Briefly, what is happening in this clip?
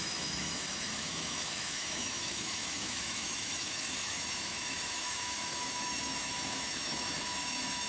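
Norfolk Southern mixed freight train rolling past: the cars' steel wheels rumble on the rails with steady high-pitched wheel squeal.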